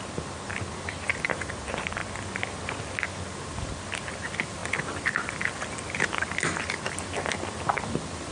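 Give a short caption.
A cat eating crunchy food: irregular crunches and chewing clicks in small clusters with quieter gaps between.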